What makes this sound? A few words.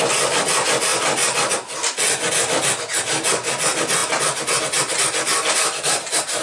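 hand saw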